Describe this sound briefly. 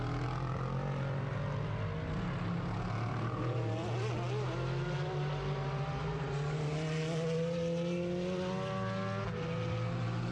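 Race cars' engines at full throttle as several cars pass one after another, the pitch climbing again and again as they accelerate through the gears. The sound is loud throughout, with overlapping engines.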